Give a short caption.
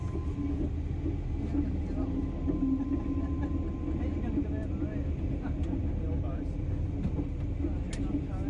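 Tram running along the track, heard from inside the car: a steady low rumble of wheels on rails, with a few faint brief high whines and an occasional sharp click.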